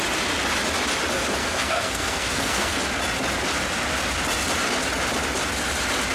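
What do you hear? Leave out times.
Freight train of tank wagons rolling past: a steady, loud run of steel wheels on the rails.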